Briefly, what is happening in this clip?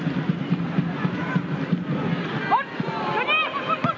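Football stadium ambience.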